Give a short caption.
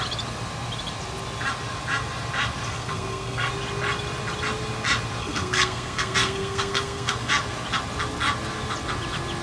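A brood of Muscovy ducklings peeping: a rapid, irregular stream of short, high cheeps, over a steady low hum.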